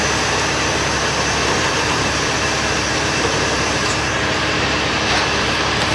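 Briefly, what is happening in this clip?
Heavy rotator tow truck's diesel engine running steadily during a winch recovery: a constant low drone with a steady hum.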